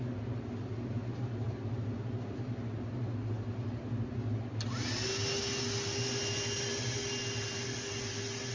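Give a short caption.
A steady low hum runs throughout.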